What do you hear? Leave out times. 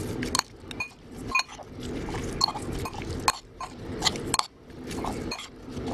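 Metal spoon and fork clinking and scraping against a bowl as minced beef is tossed with sliced shallots.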